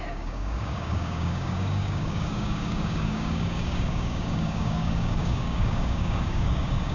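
MaxxForce DT inline-six diesel of a 2009 International IC CE300 school bus running under way, heard from inside the bus. Its low drone grows louder over the first two seconds, then holds steady.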